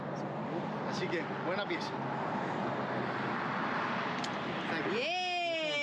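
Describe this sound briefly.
A man's voice over steady outdoor background noise.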